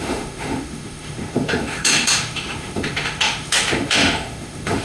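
Wrench clinking on the alternator's bracket bolt as the bracket is tightened: a handful of sharp metallic clinks and taps, the loudest about two seconds in and again about four seconds in.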